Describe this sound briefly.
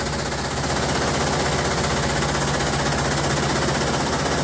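Keestrack Novum mobile screener running, its Deutz diesel engine going at a constant speed under a fast, steady mechanical rattle.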